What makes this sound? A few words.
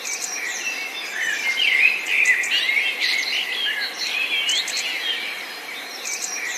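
songbirds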